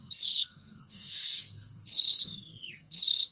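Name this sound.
magpie-robin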